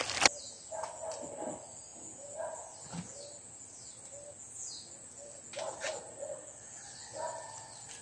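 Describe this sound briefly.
Wild birds calling at a riverside.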